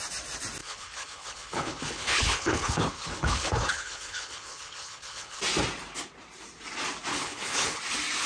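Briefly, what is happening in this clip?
Hands rubbing, pressing and patting bread dough on a floured wooden board, with plastic sheeting rustling and swishing as it is pulled over rows of dough.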